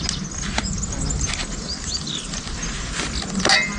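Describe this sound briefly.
Hands working a brushcutter's trimmer head while threading square nylon line through its exit holes: faint plastic clicks and handling noise.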